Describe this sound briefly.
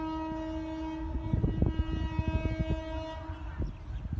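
Horn of an approaching Vande Bharat Express (Train 18) electric trainset: two long blasts.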